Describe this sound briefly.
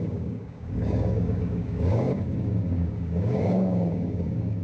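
GMC Sierra 1500's 5.3-litre V8 breathing through a Kinney's Tunnel Ram true-dual performance exhaust with quad tips, revved again and again in short blips from idle, each rev rising and falling back in pitch.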